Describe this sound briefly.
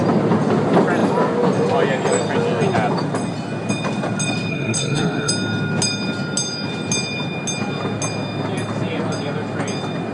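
Small amusement-park train running along its track.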